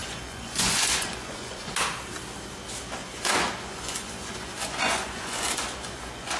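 Refrigerator door and the containers inside it being handled: a string of separate clunks and knocks, each a second or so apart, the sharpest about three seconds in.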